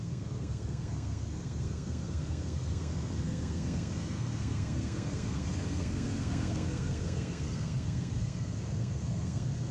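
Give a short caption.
Indistinct voices over a steady low rumble and hiss.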